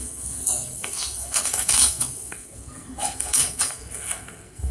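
Scissors cutting folded craft paper: a run of crisp snips and paper rustles, loudest about two seconds in and again at about three and a half seconds. A dull low bump near the end.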